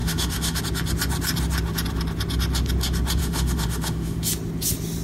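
A coin scratching the coating off a scratch-off lottery ticket in quick, faint back-and-forth strokes, about ten a second, that give way to a few last separate scrapes near the end.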